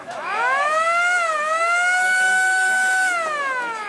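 A football ground's motor siren winds up in pitch over about a second and holds a steady wail with a brief dip. It winds down near the end. At an Australian rules match this siren signals the end of a quarter.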